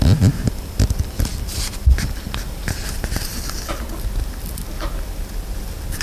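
A kitten licking and grooming its paw at close range: soft small clicks and rustles, with one sharp low thump about two seconds in.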